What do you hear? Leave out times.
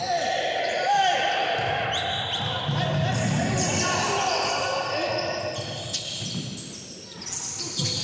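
Sounds of a basketball game in a gym: the ball bouncing on the hardwood court, shoes squeaking in short high chirps, and players calling out, all echoing in the large hall.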